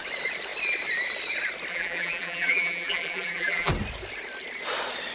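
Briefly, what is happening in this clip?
Outdoor ambience of small birds chirping continuously.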